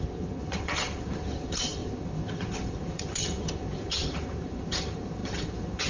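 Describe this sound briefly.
Irregular light clicks and taps from a metal fingerprint padlock being handled, fingers touching its sensor and its shackle and body clicking in the hands, about twenty in all with a few sharper ones.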